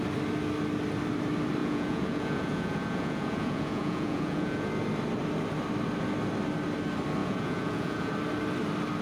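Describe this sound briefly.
Cotton-opening machines running steadily, with their beaters, belt drives, electric motors and blower fan giving a dense, unbroken mechanical noise with a low hum and a fainter whine over it.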